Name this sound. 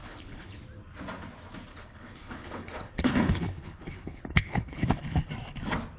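handling noise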